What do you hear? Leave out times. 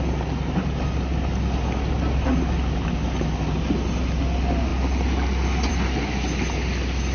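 Heavy diesel engine running steadily at an even speed, a deep unchanging drone without revving.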